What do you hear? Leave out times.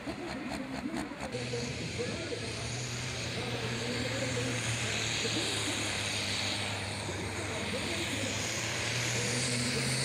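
Pulling tractors' engines.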